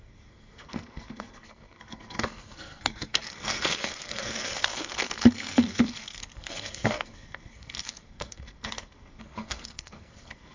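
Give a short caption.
Unboxing handling noise: a cardboard box being opened and a plastic-wrapped item slid out, with crinkling plastic wrap, cardboard scraping and scattered taps and clicks.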